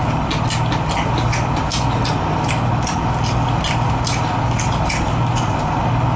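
A person chewing food with the mouth open: irregular wet smacking clicks, a few per second, over a steady low hum.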